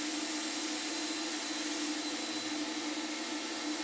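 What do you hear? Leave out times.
HVLP turbine running steadily, with compressed air hissing through an Apollo 7700 spray gun as it sprays fine lines in a near-airbrush pattern. The high hiss brightens and dims a few times over the steady turbine hum.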